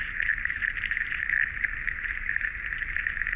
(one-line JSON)
{"title": "Cape Farewell Hub The WaterShed, Sydling St Nicholas, Dorchester, UK - Sydling Water :: Below the Surface 2", "date": "2022-04-09 11:45:00", "description": "The WaterShed - an ecologically designed, experimental station for climate-focused residencies and Cape Farewell's HQ in Dorset.", "latitude": "50.79", "longitude": "-2.52", "altitude": "103", "timezone": "Europe/London"}